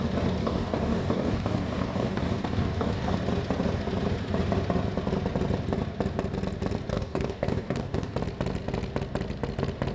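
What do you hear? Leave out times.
2021 Harley-Davidson Milwaukee-Eight 114 V-twin idling steadily through its exhaust on its first startup after a Stage 2 build with CNC-ported heads and a new intake.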